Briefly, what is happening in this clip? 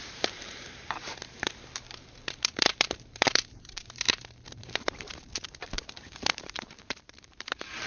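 A wood campfire crackling, with many sharp snaps and pops.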